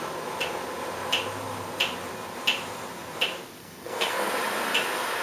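A metronome clicks steadily, about three clicks every two seconds, over one long, even breath. First comes a slow inhale drawn through a hand cupped against the lips, which makes a suction sound used to monitor a steady inhale. After a short gap about three and a half seconds in, a steady exhale follows against a hand held in front of the face.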